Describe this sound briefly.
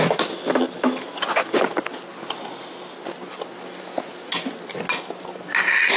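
A spoon clinking and scraping in a ceramic cereal bowl at irregular intervals, with chewing of cereal between scoops.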